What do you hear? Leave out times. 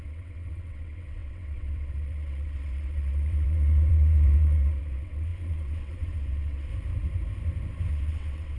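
Toyota Hilux pickup driving along a rough gravel track.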